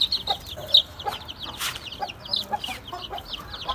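Aseel chicks peeping: a rapid run of short, high, falling notes. A couple of sharp knocks from hands against the wooden coop come through them.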